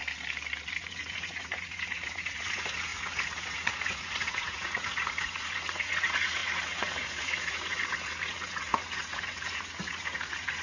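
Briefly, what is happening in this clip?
Milkfish fillets frying in hot oil in a stainless pan.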